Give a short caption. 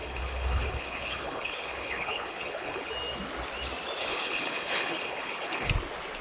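Shallow trout stream flowing and rippling steadily.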